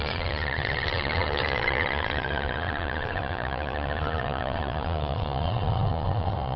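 Electric motor and gears of a radio-controlled scale truck whining as it crawls through mud. The pitch falls slowly and the whine fades out about four seconds in.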